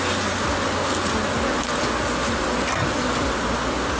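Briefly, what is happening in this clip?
Africanized honey bees buzzing in a steady drone.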